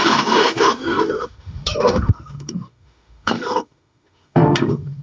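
A steel ladle stirring and scraping thick meat curry around an aluminium pot, a dense run of scraping at first, then scattered short scrapes and knocks with gaps between them, with a brief louder sound near the end.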